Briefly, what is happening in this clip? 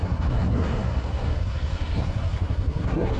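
TVS Ntorq 125 scooter's single-cylinder engine idling at a standstill: a steady low rumble.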